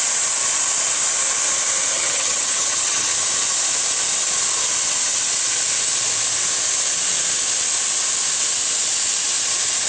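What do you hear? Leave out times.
Norfolk and Western #475 steam locomotive venting steam.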